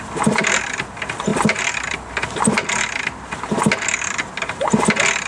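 Yamaha RS125 DX two-stroke engine being turned over by hand on the kickstart, five kicks about a second apart, each a short burst of mechanical noise; the engine, freshly filled with new oil, turns over without starting and sounds really good.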